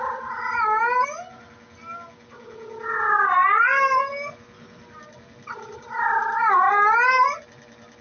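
Female domestic cat in heat calling: three long, wavering yowls about a second apart, the middle one loudest.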